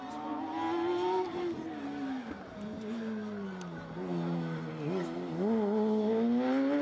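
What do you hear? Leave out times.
Slalom Suzuki hatchback powered by a Kawasaki ZX-12R inline-four motorcycle engine, revving hard, its high engine note rising and falling again and again as it accelerates and brakes between the cones.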